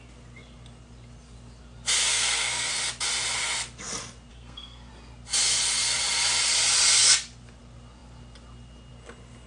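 Airbrush spraying paint in two bursts of about two seconds each, a steady hiss of air and paint, the first burst briefly broken partway through.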